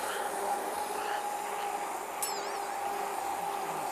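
Hand-held immersion blender running steadily with a constant motor hum, puréeing boiled potatoes with cream and butter into a runny mash.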